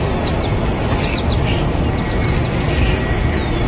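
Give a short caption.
Small birds chirping in several bursts of quick, high notes.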